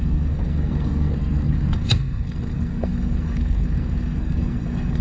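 An engine idling, a steady low hum, with one sharp click about one and a half seconds in.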